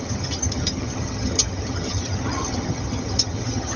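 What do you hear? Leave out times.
Silicone spatula stirring minced garlic in a nonstick frying pan, scraping faintly with a few light clicks against the pan.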